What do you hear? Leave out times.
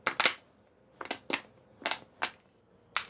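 Empty plastic water bottle crackling in short, sharp cracks as it is squeezed and released to suck egg yolks up from the whites. About a dozen cracks come at irregular intervals, often in pairs.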